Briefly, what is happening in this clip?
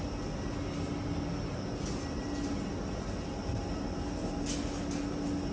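Steady drone of aircraft and ground machinery on an airport apron, heard through the glass walls of a jet bridge, with a steady low hum.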